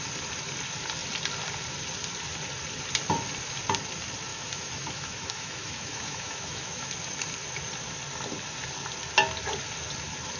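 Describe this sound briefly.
Sliced onions frying in hot oil in a nonstick pot, a steady sizzle, stirred with a wooden spatula that knocks and scrapes against the pot now and then.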